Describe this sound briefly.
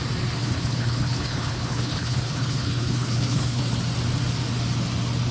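N scale model train running on its track, heard as a steady low hum with a faint whir over it.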